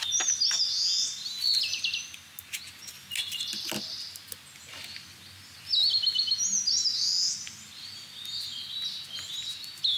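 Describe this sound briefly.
Small birds chirping repeatedly throughout.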